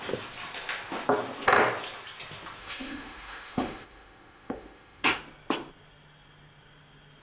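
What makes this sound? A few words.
frying eggs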